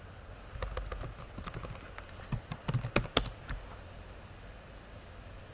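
Computer keyboard typing: a run of keystrokes for about three seconds, with a few louder key presses near the end, then it stops.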